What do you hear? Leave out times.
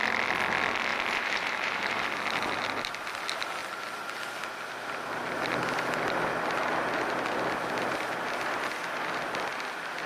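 Motorcycle riding through city streets, heard as a steady rush of wind and road noise with the engine running underneath.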